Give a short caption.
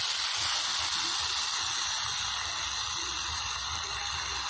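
Raw chicken pieces tipped into hot oil in an iron kadai with frying potatoes.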